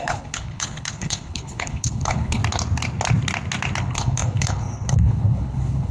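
Scattered hand clapping from a small group of people, uneven claps several a second, dying out about four and a half seconds in, with a single low thump near the end.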